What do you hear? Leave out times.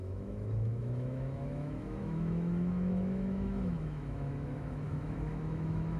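Stage-2-tuned VW Polo 1.2 TSI turbo petrol engine with DSG gearbox, heard from inside the cabin, accelerating hard from a launch.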